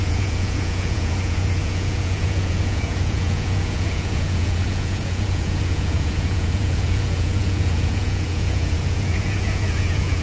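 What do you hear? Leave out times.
Fountain water jets spraying and splashing down into a pool: a steady, even hiss, with a constant low rumble beneath it.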